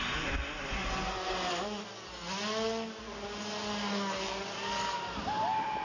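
Motocross bike engine at full throttle on the run-up to a jump, then revving with its pitch holding and sliding up and down.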